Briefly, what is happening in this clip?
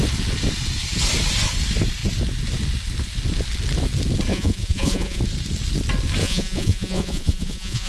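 Pork chops and zucchini slices sizzling on a Blackstone griddle's flat steel top, with a metal spatula scraping and flipping them.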